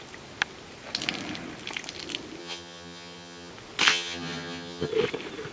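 Thin plastic jug and plastic bottle being handled, with scattered crackles and clicks and a louder rustling burst about four seconds in.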